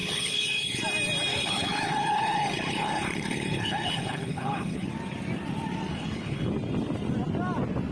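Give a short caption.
Crowd of spectators shouting and whooping in short rising-and-falling cries, over the running engines of motorcycles.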